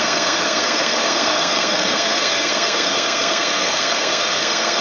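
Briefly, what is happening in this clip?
Electric hand mixer running steadily with its beaters in a stainless steel bowl, whipping cream towards peaks: an even whir with a steady high whine.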